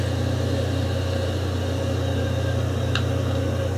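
Steady low hum of room noise with no change in level, and a faint tick about three seconds in.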